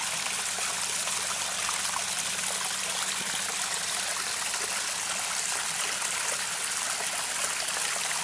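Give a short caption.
Water from a small pump-fed garden waterfall splashing and trickling steadily over rocks into a creek.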